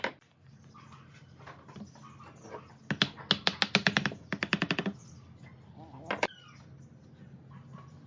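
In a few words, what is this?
hammer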